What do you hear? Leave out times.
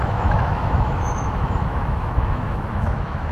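Road traffic on a city avenue.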